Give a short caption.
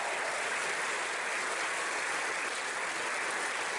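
Audience applauding steadily in a theatre hall.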